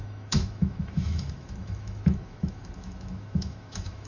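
Computer keyboard keys being tapped in a short irregular run of clicks as a six-digit stock code is typed into trading software, over a steady low hum.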